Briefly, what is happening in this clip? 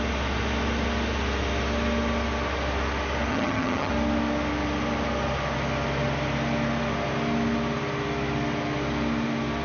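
Marina travel hoist's engine and hydraulics running steadily while it lowers a boat in its slings into the water. The pitch of the machinery shifts a few times as the levers are worked.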